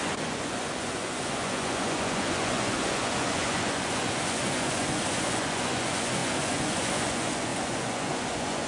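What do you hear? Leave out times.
Sea surf breaking and washing over shoreline boulders.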